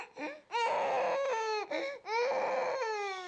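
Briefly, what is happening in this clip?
Tired toddler crying: a few short cries.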